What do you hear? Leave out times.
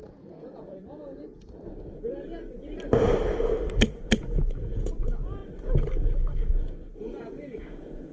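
Airsoft guns firing in scattered single sharp cracks across the field, over a steady low rumble of wind and movement at the microphone.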